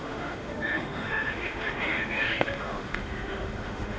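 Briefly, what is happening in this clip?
Distant voices of players calling and chatting across the field over a steady low wind rumble on the microphone, with a few sharp clicks.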